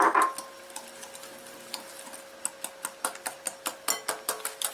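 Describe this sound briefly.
Egg and salad oil being beaten in a glass mixing bowl: a utensil clicks rapidly against the glass in spells.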